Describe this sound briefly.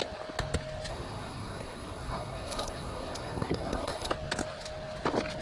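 Scattered light clicks and knocks from a flexible plastic curtain track being handled and pressed up against a camper ceiling, with a faint steady hum underneath.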